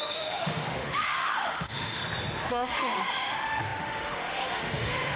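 Volleyball rally in a gymnasium: sneakers squeak in short chirps on the hardwood floor and the ball is struck with thumps, over voices of players and spectators echoing in the hall.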